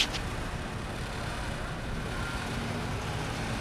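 City street ambience: a steady rumble of road traffic, with a brief hiss right at the start.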